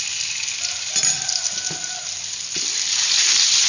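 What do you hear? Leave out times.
Ground chilli spice paste frying in hot oil in an aluminium wok, sizzling steadily, with a spatula scraping and clicking against the pan as it is stirred.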